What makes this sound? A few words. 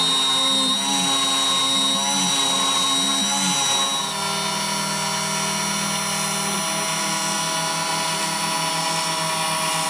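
CNC router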